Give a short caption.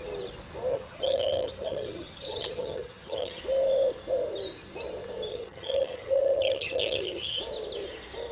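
Wild birds chirping and calling, with short high notes scattered throughout.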